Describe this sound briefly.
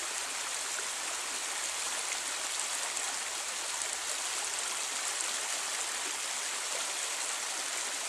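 Alpine mountain creek rushing with a steady, even wash of water.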